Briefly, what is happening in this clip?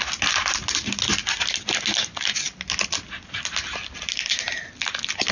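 Foil wrapper of a Pokémon trading card booster pack crinkling and tearing as it is pulled open by hand.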